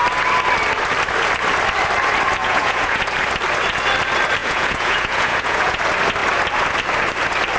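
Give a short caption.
Theatre audience applauding steadily, a dense unbroken clapping.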